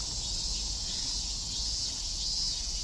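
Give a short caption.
A dense, steady chorus of insects, high-pitched, with a fast pulsing shimmer.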